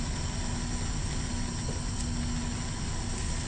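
Steady hiss of a lit Bunsen burner's gas flame, with a faint steady low hum under it.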